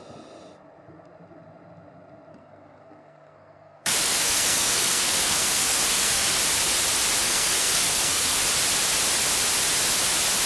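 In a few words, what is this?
static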